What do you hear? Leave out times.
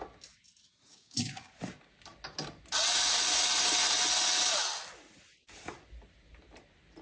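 Cordless drill-driver turning screws at a generator's alternator, running in three short bursts with a steady whine.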